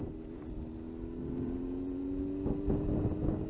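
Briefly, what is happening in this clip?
Suzuki GSX-R inline-four engine running under light throttle, its note rising slowly as the bike picks up speed. Wind buffets the microphone throughout.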